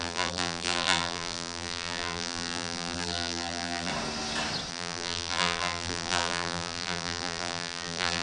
Geräusche aus dem Kuhstall: Kühe muhen, Kind fährt quietschendes Kettcar, im Hintergrund pumpt rhythmisch der Melkroboter /
Sounds coming from the cowshed: Cows mooing, child drives a whining pedal car, in the Background rhythmically pumping of the milking robot
Germany, Germany, 6 July 2014, 13:00